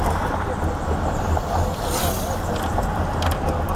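Steady road noise inside a moving car's cabin: a continuous low rumble of engine and tyres on the road.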